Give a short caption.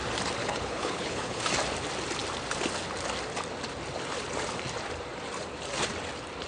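Lake passenger ship pulling away from the pier: a steady engine hum and the rush of its churning wake against the shore, both slowly fading as it moves off.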